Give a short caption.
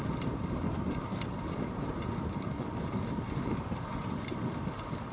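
Steady rumble of wind buffeting and road vibration picked up by a handlebar-mounted GoPro Hero 2 on a road bike rolling over asphalt.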